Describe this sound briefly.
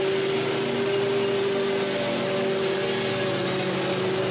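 Scag Tiger Cat zero-turn mower running with its blades engaged, cutting tall wet grass.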